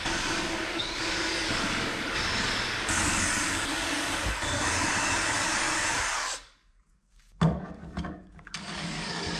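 Power drill running in long stretches, its whine rising as the motor spins up and then holding steady. It stops about six and a half seconds in, and a few sharp knocks follow.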